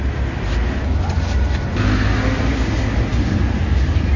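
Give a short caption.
Meat cleaver chopping roast meat on a wooden chopping block.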